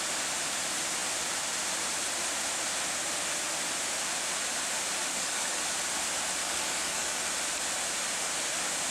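Waterfall with many streams spilling over low rock ledges into a pool: a steady, even rush of water.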